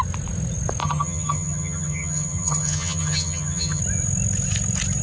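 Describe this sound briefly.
Baby monkey giving short, high-pitched cries.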